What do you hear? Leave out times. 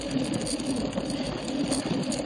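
Road bicycle climbing slowly over rough, worn asphalt: a steady rattle and hum of tyres and frame vibration, picked up by a camera mounted on the handlebars.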